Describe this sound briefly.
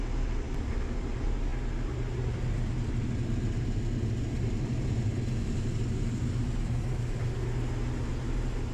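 Combine harvester running through standing corn, heard from inside the cab as a steady engine and threshing hum.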